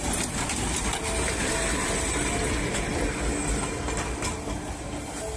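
Darjeeling Himalayan Railway B-class narrow-gauge steam locomotive and its carriages running past close by at slow speed: a loud, continuous rumble and hiss with scattered clanks from the wheels on the track.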